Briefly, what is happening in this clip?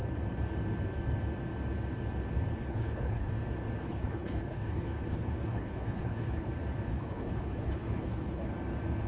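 City tram running along its rails, heard from inside the car.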